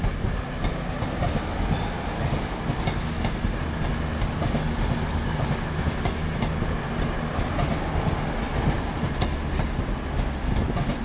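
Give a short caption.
CrossCountry Voyager diesel multiple unit running through at speed: a steady diesel engine drone under the rush of wheels on rail, with repeated clicks of wheels over rail joints.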